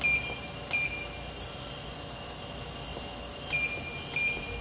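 Control-panel keypad of a vacuum packaging machine beeping as its buttons are pressed: two short high beeps near the start, then three more close together near the end. Each beep confirms a key press while the machine's parameters are being set.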